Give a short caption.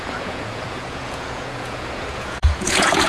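Steady outdoor hiss.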